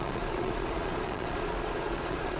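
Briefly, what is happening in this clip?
Old Soviet-era wall-mounted electric hand dryer running, blowing hot air in a steady rush with a low motor hum.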